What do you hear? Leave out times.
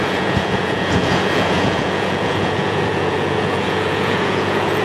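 Motor scooter running at a steady cruising speed: an even engine hum with road and wind noise on the camera microphone.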